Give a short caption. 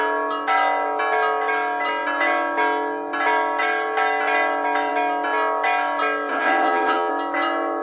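Four church bells, tuned to B, A-flat, E and D, ringing a Maltese solemn peal (mota solenni). Rapid, overlapping strikes keep the bells sounding continuously, their tones hanging and blending.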